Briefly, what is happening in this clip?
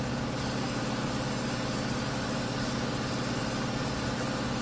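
Husky C304H 30-gallon two-stage air compressor running steadily as it pumps up the tank, with a shop vac running alongside.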